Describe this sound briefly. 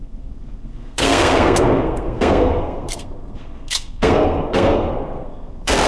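A 9mm Glock 17L with a compensator firing at an indoor range.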